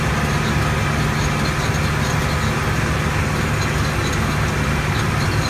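Tractor engine running steadily under load while driving a New Holland round baler through its PTO shaft, the baler's pickup gathering hay, with faint light ticking from the machinery.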